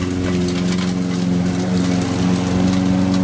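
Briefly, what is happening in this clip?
Gas walk-behind mower engine on a homemade remote-controlled mower running steadily at a constant pitch.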